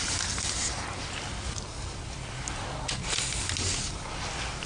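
Parchment paper on a baking tray rustling and crinkling, with a few light clicks, as gloved hands move and press raw bread dough on it. Two short bouts of rustling come about half a second in and again about three seconds in.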